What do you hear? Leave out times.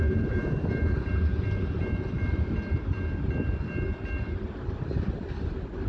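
Freight cars rolling over the rails as the tail of the train passes and moves away, the rumble fading.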